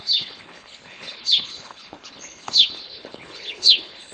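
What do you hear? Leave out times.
Birds chirping.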